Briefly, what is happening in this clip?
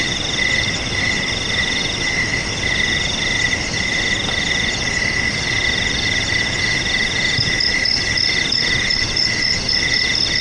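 Night-time chorus of crickets.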